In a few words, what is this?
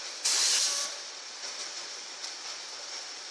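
band sealer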